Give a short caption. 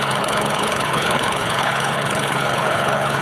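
Petrol-engined vibratory plate compactor running steadily as it is pushed over newly laid concrete interlocking pavers.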